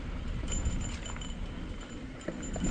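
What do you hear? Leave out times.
Full-suspension mountain bike ridden along a dirt trail: tyres rolling over dirt and rock.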